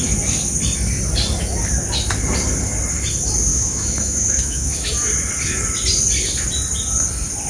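A steady high-pitched insect chorus, with a few short bird chirps over it and a low rumble underneath.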